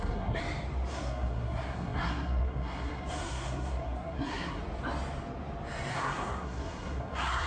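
A woman breathing hard during a strenuous exercise: sharp breaths in and out through the mouth and nose, about one a second.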